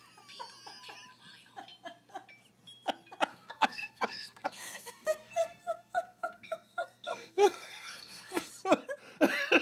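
People laughing, starting as quiet giggles and breaking into louder rhythmic bursts of laughter in the second half.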